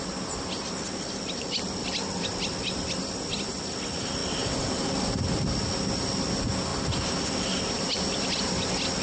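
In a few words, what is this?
ambient soundscape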